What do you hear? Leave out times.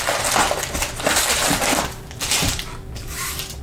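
Foil Panini Prizm and Mosaic football card packs crinkling and rustling as they are handled and stacked on a table, with scattered light taps.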